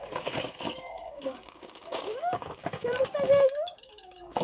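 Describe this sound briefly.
A child handling a small cardboard toy box, with taps, knocks and rustles, mixed with short bits of a child's voice.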